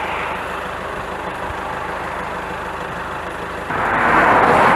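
Low steady roadside background, then a car approaching on the road: its tyre and engine noise swells from about four seconds in.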